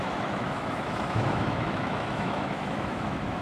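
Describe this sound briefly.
Big-rig diesel engine of a Peterbilt 389 running at low speed while the truck is manoeuvred into a parking spot.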